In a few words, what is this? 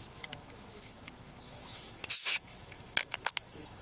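spray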